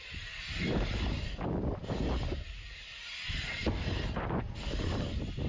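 Wind buffeting a helmet-mounted action-camera microphone while a BMX bike rolls fast over wooden ramps and concrete. The tyre rumble swells and drops twice, with one sharp knock a little after halfway.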